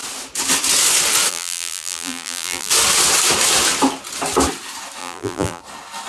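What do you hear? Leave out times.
Cardboard shoe box and tissue paper being handled as boots are unpacked.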